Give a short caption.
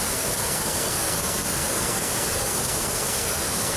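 Small forest waterfall and rocky stream cascade rushing loudly and steadily.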